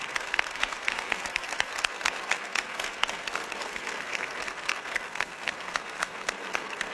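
Large crowd applauding: many hands clapping densely and steadily.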